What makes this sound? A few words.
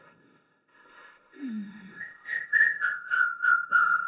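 whistle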